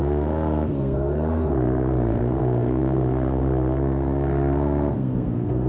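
Honda CRF110 pit bike's single-cylinder four-stroke engine revving hard under race throttle, its pitch dipping and climbing again several times as the rider works the throttle and gears. About four and a half seconds in it eases off and the pitch drops.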